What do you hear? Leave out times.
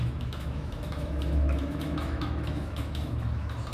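Several cats eating wet food from stainless steel bowls: wet chewing and lapping, with many small irregular clicks and clinks of the metal bowls.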